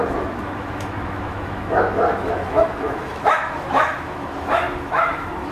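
Small dog barking and yipping in short, sharp calls, about seven of them coming roughly every half second to second from about two seconds in.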